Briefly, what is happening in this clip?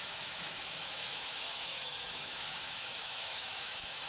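Stick (arc) welding on a steel gate frame.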